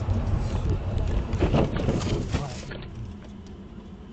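A car sliding off a slushy road into a snowbank: loud rumbling from the tyres and body, with a burst of noise as snow strikes the car about one and a half seconds in. It goes quieter after about three seconds, once the car has stopped in the bank.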